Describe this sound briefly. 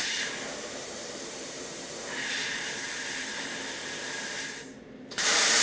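Harbor Freight plasma cutter cutting 1/4 inch wall aluminum tubing.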